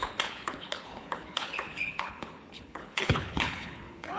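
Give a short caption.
Two table tennis rallies: a plastic ball clicking off rackets and bouncing on the table in quick strokes.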